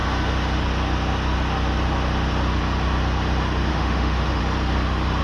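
Steady low mechanical hum under an even hiss, unchanging throughout.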